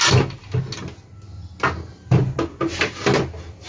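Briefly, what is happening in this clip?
Irregular knocks, clicks and rattles of hands and a screwdriver working on the plastic housing of an opened portable embroidery machine on a wooden workbench.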